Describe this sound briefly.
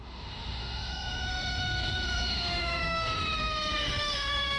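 Mechanical siren wailing and slowly winding down, its pitch falling steadily throughout.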